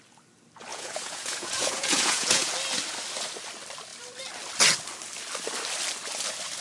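A dog running and bounding through shallow standing water, its paws slapping and sloshing in an uneven run of splashes, with one loud sharp splash about four and a half seconds in.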